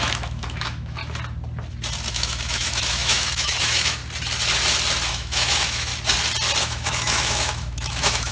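A plastic oven cooking bag rustling and crinkling as a chuck roast is pushed down into it in a glass baking dish. The crinkling is light at first and gets denser and more continuous from about one and a half seconds in.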